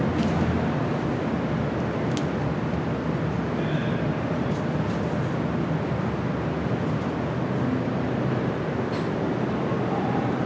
a, Diagonal 39b Sur, Bogotá, Colombia - Park N ° 1 New Villa mayor
Neighborhood Park No.1 New Villa mayor. We can hear the sound of the night city, very close by the neighborhood watchman who circulates through the neighborhood on a cycle with his whistle, we can hear some people talking very far away and a dog barking.
16 May 2021, 21:00